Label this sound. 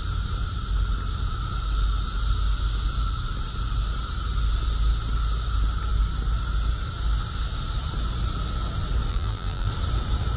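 cicada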